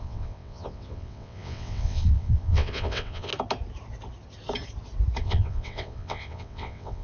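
Scattered small clicks and taps of hands working at the carburetor's float-bowl drain on an Onan generator, handling a tool and a clear plastic drain hose, with a few dull low bumps.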